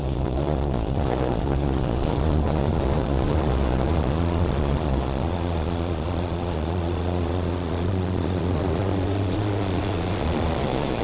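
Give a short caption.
Motorcycle engine running at road speed, heard through heavy wind and road noise on a bike-mounted camera's microphone.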